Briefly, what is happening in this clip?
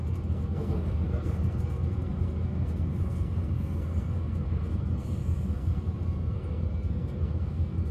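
Diesel-electric locomotive heard from inside its cab as the train runs: a steady, loud low engine drone with rolling track noise.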